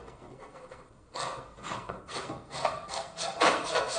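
Camera being screwed by hand onto the threaded adapter of a Celestron RASA 8-inch astrograph: repeated rasping scrapes of the threads, about three a second, starting about a second in and growing louder.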